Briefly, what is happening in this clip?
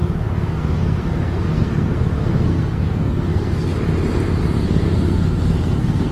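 Distant diesel locomotive of a passing passenger train across the river.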